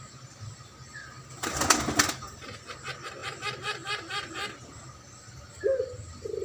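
Caged puter (Barbary) doves. About one and a half seconds in there is a brief loud rustling burst, followed by a quick run of repeated gurgling notes. Near the end a coo is held long and level on one pitch.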